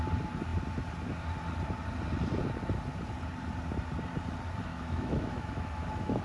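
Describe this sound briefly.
Boat-launching tractor's engine running in a steady low rumble as it pushes a boat trailer out through shallow water.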